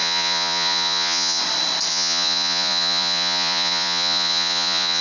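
Food-processing line machinery running steadily, with a constant high-pitched whine over a low hum. Two brief rattles come about one and a half and two seconds in.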